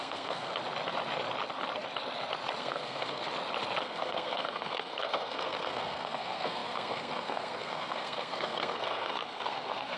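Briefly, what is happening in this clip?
Plarail battery-powered toy train running on plastic track: the motor and gearbox run steadily while the plastic wheels rattle and click over the track joints, with sharper clicks here and there.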